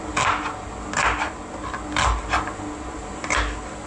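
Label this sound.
knife chopping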